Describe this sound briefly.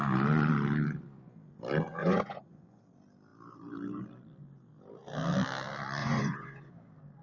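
Off-road motocross bike engine revving in about five rough bursts as the throttle is opened and shut, with the pitch rising and falling. The first burst, as the bike passes close by, is the longest and loudest.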